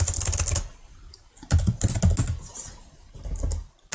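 Computer keyboard being typed on in quick runs of keystrokes: one run at the start, another about two seconds in, and a few last keys near the end.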